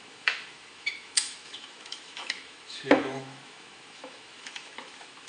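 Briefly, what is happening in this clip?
Sharp plastic clicks and rattles as the electrical connectors are pried and pulled off the ignition coils of a Honda K24 engine.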